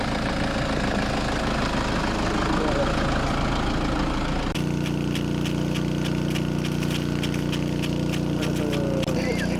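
Outdoor field sound with a steady low engine hum and quick, irregular ticking from about four and a half seconds in, as an impact sprinkler on a tripod sprays the field; before that a rougher steady noise starts suddenly.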